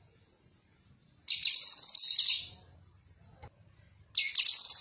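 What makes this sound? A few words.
leafbird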